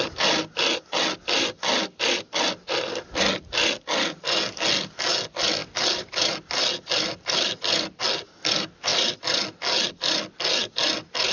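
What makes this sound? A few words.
pocket chainsaw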